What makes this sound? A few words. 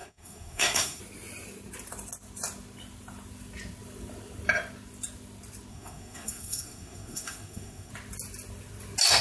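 baking paper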